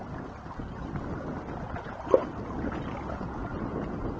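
Wind buffeting the microphone, with sea water moving against the rocks beneath, and one short squeak a little past halfway.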